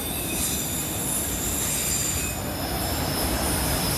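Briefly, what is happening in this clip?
Freight train cars rolling past on a curve.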